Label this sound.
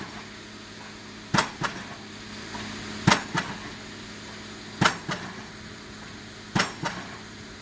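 pile driver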